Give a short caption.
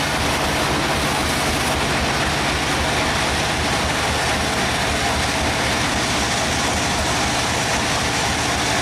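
Band sawmill running steadily.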